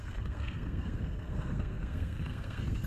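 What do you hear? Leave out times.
A downhill mountain bike rolling fast over a muddy dirt trail: steady wind rush on the action-camera microphone over the rumble of the tyres, with scattered knocks and rattles from the bike over bumps.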